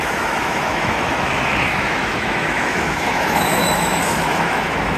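Steady running noise of a moving vehicle, an even roar with a brief high squeal about three seconds in.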